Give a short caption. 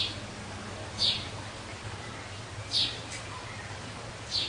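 A small bird chirping outdoors.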